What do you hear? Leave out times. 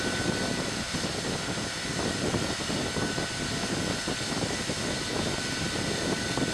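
5 MW geothermal power plant running: a steady rushing noise of steam and machinery, with a constant high-pitched whine on top.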